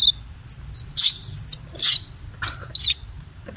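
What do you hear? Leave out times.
Newborn long-tailed macaque squealing: a string of about ten short, very high-pitched squeaks and cries, several sliding up and down in pitch.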